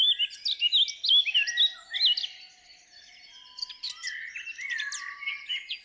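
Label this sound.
birds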